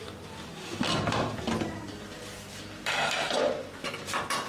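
Aluminium pressure cooker lid being twisted open and lifted off, metal scraping and clanking in two main bursts, about half a second in and again about two and a half seconds in, with a few lighter knocks after.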